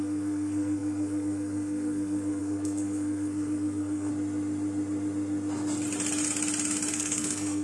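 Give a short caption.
Industrial lockstitch sewing machine running steadily as it stitches layered fabric, a steady motor hum with an even pulsing of the needle. There are three louder stretches with an added hiss.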